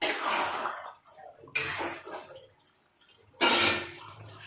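Metal spoon scraping and stirring thick curry in a steel pot, in three short bursts. The last is a louder clank near the end, as the spoon knocks against the pot.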